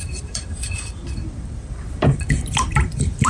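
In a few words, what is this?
paint palette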